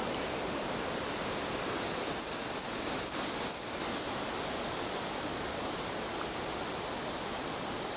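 A high, thin hazel grouse whistle, one drawn-out note that rises slightly at its end, beginning about two seconds in and lasting about two and a half seconds, over a steady outdoor hiss.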